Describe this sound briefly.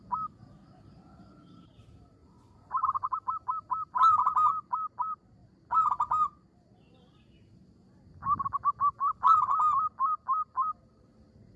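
Zebra dove (perkutut) singing.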